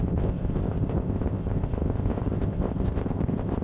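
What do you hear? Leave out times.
Steady wind rush buffeting the microphone of a motor scooter rider on the move.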